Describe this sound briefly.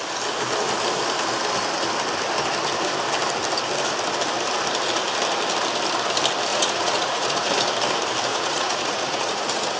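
Train running along track, its wheels clicking over the rail joints.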